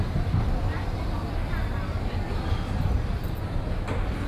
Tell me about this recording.
in the Parks and the temples, Sony PCM D50+ Soundman OKM II